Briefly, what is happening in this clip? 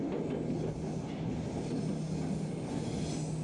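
Stockholm Metro C6 subway train heard from inside the carriage as it runs from a station into a tunnel: a steady rumble of wheels on the rails with scattered clicks.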